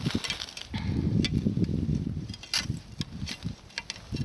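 Hand-hauling a line up through a hole in the ice: snow crunching and clothing rustling, with a string of short sharp clicks and knocks, while a hooked fish is pulled up.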